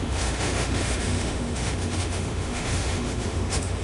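Paper towel rustling and crinkling in the hand, faint, in a few soft strokes with a sharper one near the end.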